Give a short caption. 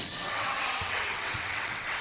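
A basketball bouncing on the court during a game.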